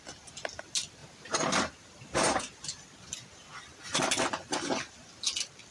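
Handling noise as a Beyblade spinning top is swapped out by hand: a handful of short, scattered clicks and rattles, the loudest about two and four seconds in.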